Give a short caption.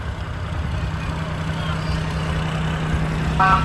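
Fire engine siren sweeping up in pitch.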